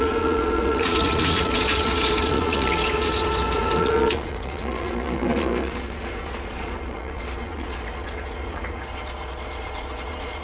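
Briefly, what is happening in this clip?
Tap water running into a small stainless-steel sink while the camper's water pump hums steadily.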